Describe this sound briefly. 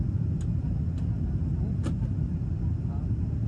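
Steady loud cabin rumble of a Boeing 777-300ER's GE90 jet engines and airflow as the airliner climbs out after takeoff, heard from a window seat.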